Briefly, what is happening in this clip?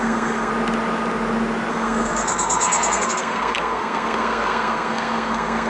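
Outdoor field ambience: a steady low hum over a background hiss.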